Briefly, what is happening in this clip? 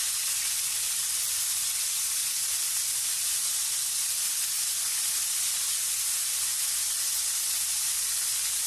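Flour-dredged beef bites frying in hot oil in a skillet: a steady, even sizzle.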